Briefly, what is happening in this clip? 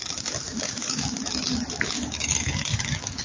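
Ground fountain firework spraying sparks: a steady hiss with scattered crackles and pops.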